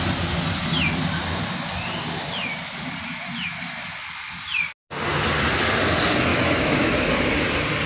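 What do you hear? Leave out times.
Light truck engine running as the truck passes on the road.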